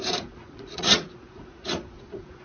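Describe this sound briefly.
Small chisel scraping old built-up finish out of a carved rope-twist molding on a wooden piano case.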